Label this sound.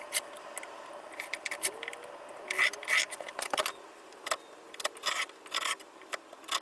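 chisel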